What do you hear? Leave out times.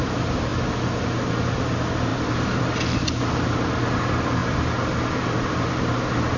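Steady low rumble of distant road vehicles and heavy machinery, heard from high above the street.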